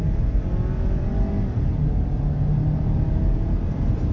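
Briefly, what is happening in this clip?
2019 Ford Edge Titanium's 2.0-litre turbocharged four-cylinder accelerating in comfort mode, heard inside the quiet cabin.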